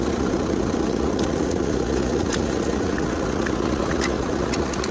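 Heavy vehicle's diesel engine idling steadily, with a few light clicks over it.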